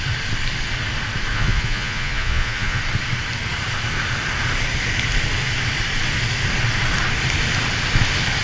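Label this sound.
wet road noise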